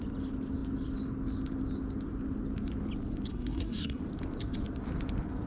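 Finches, greenfinches among them, pecking and cracking sunflower seeds on snow: a quick, irregular run of sharp little clicks and taps. Under them is a steady low hum.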